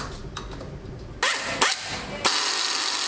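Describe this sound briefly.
Pneumatic screwdriver driving hex bolts into a motorcycle engine's crankcase cover.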